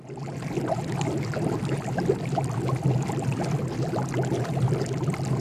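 Steady background room noise: a low hum with scattered small clicks and rustles, fading in at the very start.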